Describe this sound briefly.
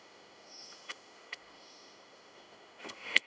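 Outdoor ambience: a steady low hiss with scattered short, high chirps.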